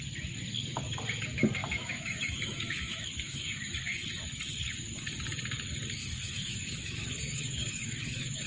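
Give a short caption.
Birds chirping in a steady background chorus.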